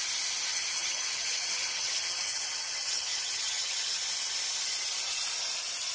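Steady hiss of a workshop vacuum extractor drawing air and dirty engine-cleaning fluid through its hose into a clear collection canister.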